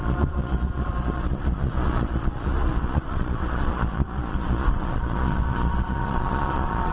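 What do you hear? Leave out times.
Race car engine heard from inside the cockpit while lapping a road course, its pitch climbing slowly and dropping back a few times through the lap, over constant road and wind noise.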